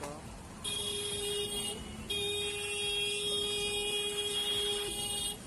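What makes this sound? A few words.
vehicle horn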